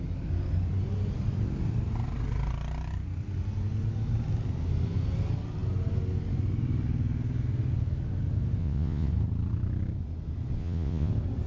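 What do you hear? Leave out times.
Many motorcycles, sport bikes and cruisers, riding past one after another in a long column: a steady low engine rumble, with single bikes rising and falling in pitch as each goes by.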